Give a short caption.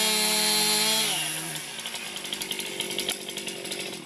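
Chainsaw revving up and running at high speed in three bursts.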